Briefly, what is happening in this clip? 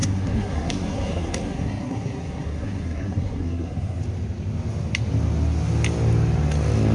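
Street traffic: cars and motorcycles passing with a steady engine rumble.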